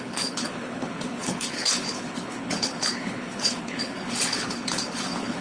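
Small bell on a kitten's collar jingling in short bursts as it plays, with light clicks on a hardwood floor, the sharpest click about one and a half seconds in.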